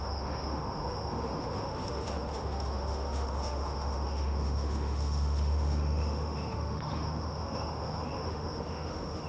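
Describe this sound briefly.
Insects chirring steadily at a high pitch.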